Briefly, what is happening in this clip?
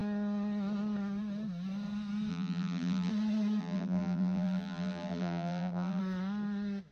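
KTM motocross bike engine revving hard under a heavy throttle hand, its pitch rising and falling again and again.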